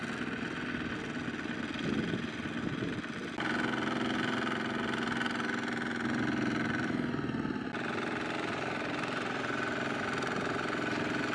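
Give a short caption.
Single-cylinder diesel engines of two-wheel walking tractors, loaded and working through deep mud, chugging without a break.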